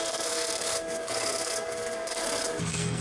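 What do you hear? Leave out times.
Hand block-sanding body filler with 180-grit sandpaper wrapped around a cut-down paint stick, smoothing the filled gouge after the coarse 80-grit cut.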